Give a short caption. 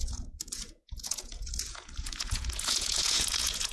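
Crunchy bingsu slime, packed with tiny plastic beads, being squeezed: dense crackling and crunching that swells and eases in waves, with a few short pauses between squeezes.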